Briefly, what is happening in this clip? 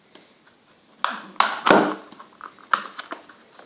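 Plastic back cover of a Samsung Galaxy Note II being prised off by hand: scattered clicks and crackles from the cover's clips.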